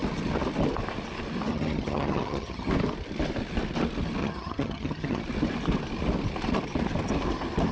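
Mountain bike riding down rocky singletrack: tyres rumbling over rocks and roots, with frequent knocks and rattles from the bike as it bumps over them.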